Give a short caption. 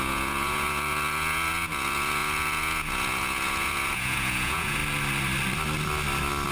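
Yamaha WR250F single-cylinder four-stroke engine in a go-kart, running hard under load, its pitch climbing and dropping again and again as the kart accelerates and slows for corners.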